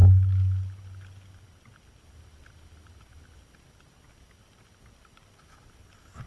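Brushless motors of a DJI Flame Wheel F330 quadcopter winding down after landing: a low hum that fades out about a second in. After that it is nearly quiet, with faint scattered ticks.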